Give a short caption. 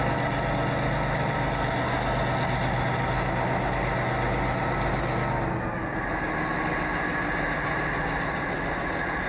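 EMD SW9 switcher's 567B 12-cylinder diesel engine running as the locomotive pulls away, a steady engine note with an even low beat.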